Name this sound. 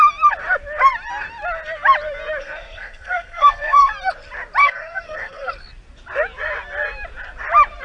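dog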